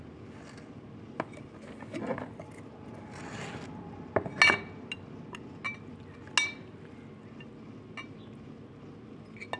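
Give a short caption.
Metal spoon clinking and tapping against a glass bowl and a glass jar at irregular intervals as a grated vegetable pickle is spooned into the jar, with a few softer scrapes in between.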